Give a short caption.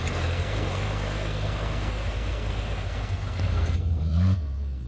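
Small homemade tractor engines running under load while driven through mud.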